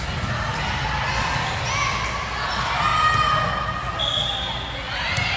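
Large-hall sports court sound: players and spectators calling out over a steady low hum, with a ball bouncing on the court floor and short sneaker squeaks near the end.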